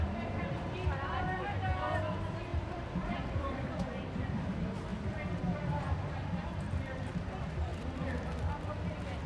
neoscenes: Boy Scout hotdog stand